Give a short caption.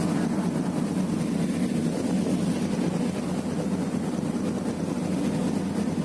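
Steady low rumble of a passenger ship underway, heard from its open deck.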